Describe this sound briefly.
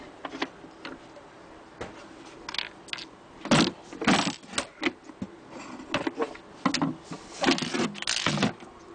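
Handling noise of a wooden sewing-machine case.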